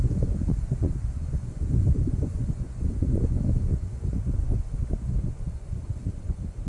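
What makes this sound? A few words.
shotgun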